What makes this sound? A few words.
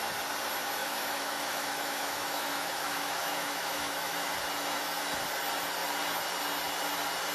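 belt sander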